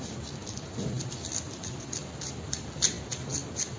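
Fingertips and long fingernails rubbing and scratching through short hair against the scalp during a head massage: irregular soft crackles and rustles, with a sharper one about three seconds in.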